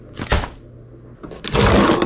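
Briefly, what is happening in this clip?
Two short knocks.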